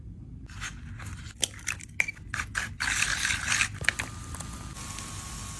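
Cooking sounds: a spoon clicking and scraping in a pan as egg is spread over rice paper, then a steady faint hiss.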